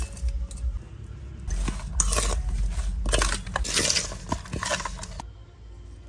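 Chicken feet and sliced lemongrass, garlic and chillies being tossed with a metal spoon in a stainless steel bowl: repeated wet scraping and rustling strokes with low thumps. The strokes stop abruptly about five and a half seconds in.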